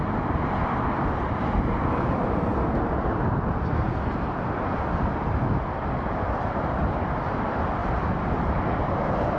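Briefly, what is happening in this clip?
Steady traffic noise from lorries and cars on a dual carriageway.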